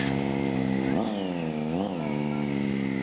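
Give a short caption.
Triumph three-cylinder motorcycle engine revved hard and let off again and again during stunt riding, its pitch climbing and falling in repeated sweeps.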